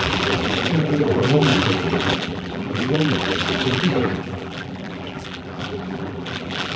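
Low murmur of voices with bursts of rapid mechanical clicking scattered through it.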